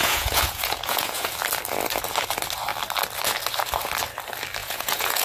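Thin tissue wrapping paper crinkling and rustling as a wrapped parcel is handled and pulled open by hand, in irregular crackles.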